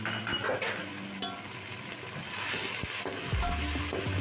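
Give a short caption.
Yogurt sizzling as it is stirred into onions frying in hot oil, with a metal spoon scraping and clicking against the metal pot.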